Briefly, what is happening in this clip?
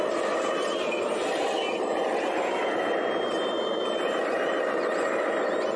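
Radio-controlled wheel loader and Volvo A40G articulated dump truck models working.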